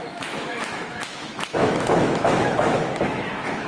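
Thuds and knocks on a wrestling ring, several in quick succession, with spectators' voices shouting and chattering louder from about halfway.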